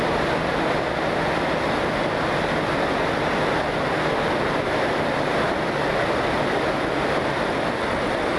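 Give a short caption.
Microlight trike's engine and propeller running steadily in cruising flight, heavily mixed with wind rushing over the open-air camera microphone.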